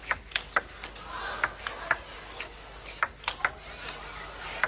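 Table tennis rally: the celluloid ball clicking sharply off bats and table in quick, irregular succession, over a faint crowd murmur.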